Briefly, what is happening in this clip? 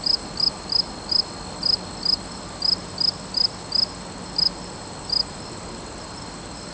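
Insects chirping.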